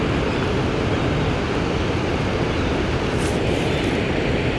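Steady low rumble of churning water below a dam spillway, mixed with wind rumbling on the microphone.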